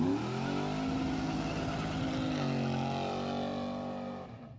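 Car engine revving hard, its pitch sweeping up quickly and then held at high revs, with a shift in pitch about halfway through. It fades away near the end.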